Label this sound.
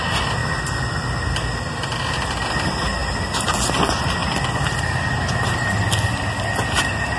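ambience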